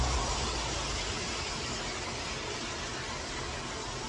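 Steady hiss of heavy rain, with the rush of a swollen stream mixed in, and a short low rumble at the very start.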